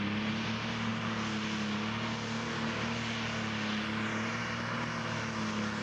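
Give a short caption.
A John Deere pulling tractor's turbocharged diesel engine runs flat out under load as it drags a weight-transfer sled.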